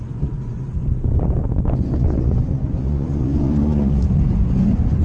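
Steady wind rumble on the microphone, with a few short splashes about a second or two in from a small hooked striped bass thrashing at the surface beside the boat.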